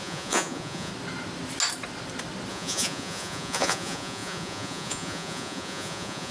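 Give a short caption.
A small hammer striking a center punch on an aluminium adapter through a plastic template: about a dozen sharp metallic taps at uneven intervals, some harder than others, over a steady low hum.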